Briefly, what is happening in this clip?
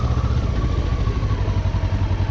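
Motorcycle engine running steadily at low speed, its pitch rising and falling a few times as the throttle is opened and closed.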